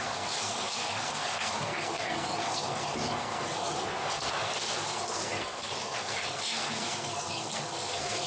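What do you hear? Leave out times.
Handheld shower head spraying water over a small dog and onto a tiled floor.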